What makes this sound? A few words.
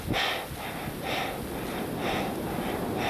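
breathing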